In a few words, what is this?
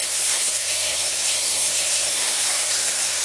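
fogger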